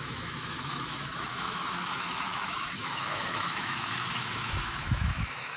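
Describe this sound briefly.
Small toy train set running around its track, a steady motor whir and wheel rumble.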